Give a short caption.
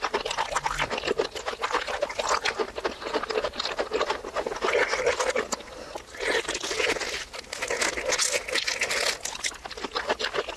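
Close-miked chewing and crunching of breaded fried mozzarella cheese balls in cheese sauce, played in reverse. It is a dense run of crackles and clicks.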